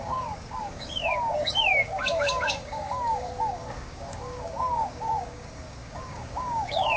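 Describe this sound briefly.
Birds calling: many short, arching mid-pitched notes overlapping steadily.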